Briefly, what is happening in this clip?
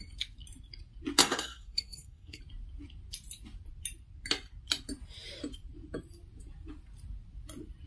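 Metal fork and spoon scraping and clinking on a ceramic plate while gathering up instant noodles, with close-up chewing.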